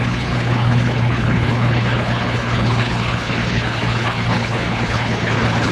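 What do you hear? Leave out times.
Freight train rolling slowly through a station yard, a locomotive hauling tank and container wagons: a steady low hum under an even rushing noise, with no sharp knocks or horn.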